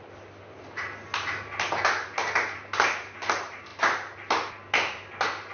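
Hands clapping a steady beat, about two claps a second, starting about half a second in, some of them doubled, over a low steady hum.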